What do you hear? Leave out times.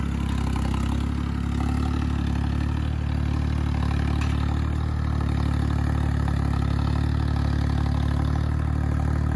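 Farmtrac 60 tractor's three-cylinder diesel engine running steadily under load as it pulls a tine cultivator through dry soil.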